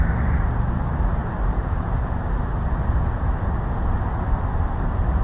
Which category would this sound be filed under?
Soundscapes > Nature